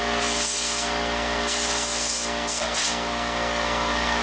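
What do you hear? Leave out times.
Pressurized spray hissing in about fifteen short bursts, like a blow gun or aerosol cleaner being worked over valve parts.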